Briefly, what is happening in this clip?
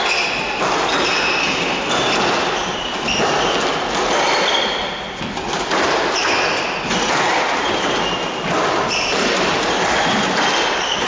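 Squash rally: the ball is struck by rackets and thuds off the court walls again and again, with shoes squeaking on the wooden floor.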